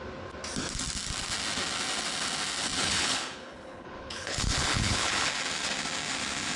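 Two runs of MIG welding on zinc-coated steel, each about two and a half seconds long. Each starts sharply and crackles steadily, with a short gap between them.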